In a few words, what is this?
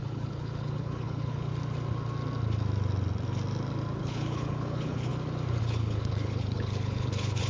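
motorbike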